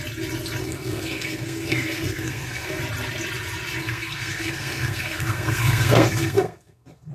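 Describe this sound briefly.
Water at a stainless-steel kitchen sink.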